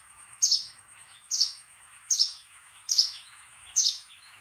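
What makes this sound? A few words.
bird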